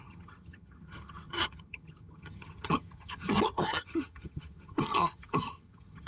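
A person coughing: several short, sharp coughs in two clusters, starting about three seconds in and ending near five and a half seconds.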